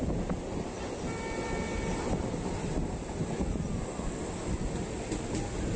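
Train running at speed, heard from inside a carriage beside the window: a steady rumble of wheels on the rails. A faint horn tone sounds briefly just over a second in.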